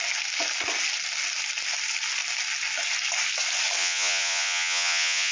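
Tomato-and-ginger paste sizzling steadily in hot mustard oil in a kadhai, stirred with a spoon.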